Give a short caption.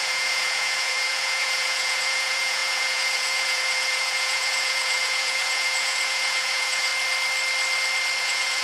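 Cordless drill spinning a Yamaha Axis 90 clutch part while a hand file is held against it, the file scraping the metal down flat.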